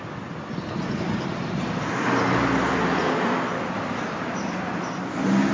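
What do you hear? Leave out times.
City street traffic: a steady rush of passing vehicles.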